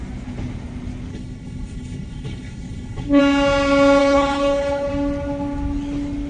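A train rumbles past, and about three seconds in a train horn sounds one long, steady blast lasting some three and a half seconds.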